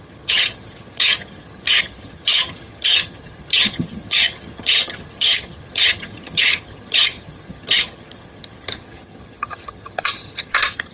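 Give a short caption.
Hand socket ratchet clicking as it drives a metal threaded insert into wood with a hex-drive bit.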